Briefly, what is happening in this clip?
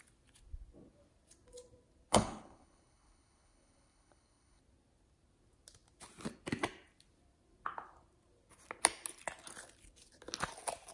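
Slime being squeezed, stretched and pulled by hand: scattered sticky crackles and small pops.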